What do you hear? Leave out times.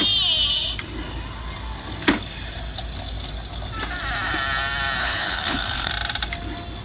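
Battery-powered Halloween decorative book boxes playing short recorded spooky sound clips from their built-in speakers, one after another as their buttons are pressed. The first clip is a high wavering tone, and a few sharp clicks come between the clips.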